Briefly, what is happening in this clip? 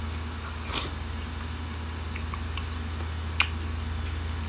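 Close-up mouth sounds of a person eating creamy fruit salad: chewing.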